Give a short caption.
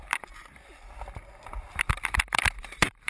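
Skateboard wheels rolling on the concrete of a bowl, with sharp clacks from the board and trucks striking the coping and surface.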